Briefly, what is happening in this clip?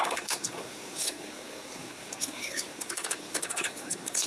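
Felting needle jabbing wool into a foam pad, attaching felt legs and wings.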